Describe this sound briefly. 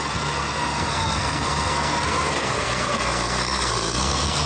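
Kubota farm tractor's diesel engine running under load as its front dozer blade pushes soil and rocks, with a wavering high whine rising and falling over the engine.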